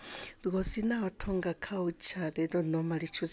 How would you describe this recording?
Trained as a nurse, and a leprosy controller in her district, Mrs Kalichi didn’t have plans leaving her job and ordinary family life. The male folk among the royal family refused to take up the vacant position of the chief... Eli Mwiinga Namazuminana Kalichi became Chiefteness Mwenda of Chikankata in 2006. In this interview, she unravels for us why she took the step that her brothers refused, and what it meant for her life to take up the traditional leadership position as a woman, and become the first ever Chiefteness in Southern Province… Today, Chiefteness Mwenda is i.a. Deputy Chair of the house of Chiefs...